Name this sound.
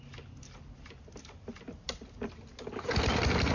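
lawn mower engine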